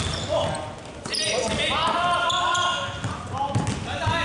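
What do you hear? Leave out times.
Players' voices calling out during an indoor basketball game, with a basketball bouncing on the wooden court.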